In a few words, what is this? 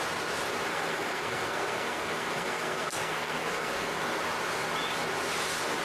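room tone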